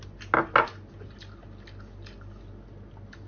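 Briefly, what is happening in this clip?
Close-miked eating sounds: wet mouth clicks, chewing and slurping of seafood and thin noodles.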